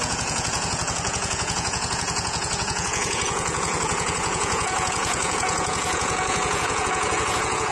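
Walk-behind power tiller's single-cylinder diesel engine running under load as the rotary tiller works through the soil: a steady, rapid chugging beat that grows slightly louder midway.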